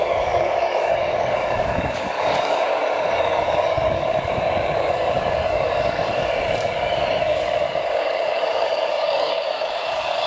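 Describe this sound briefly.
Radio-controlled hydraulic model machinery running: a steady mechanical whine from the electric motors and hydraulic pump.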